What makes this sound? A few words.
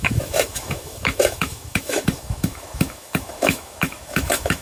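knife on plate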